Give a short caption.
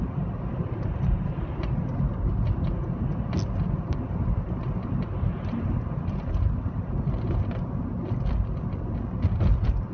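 Steady low rumble of a car being driven, engine and tyre noise heard from inside the car, with a few faint short clicks now and then.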